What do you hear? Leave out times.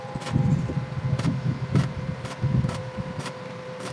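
Stick (arc) welding a steel tricycle bumper.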